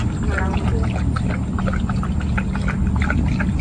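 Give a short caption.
A German shepherd lapping water from a bowl: a run of quick, uneven wet laps.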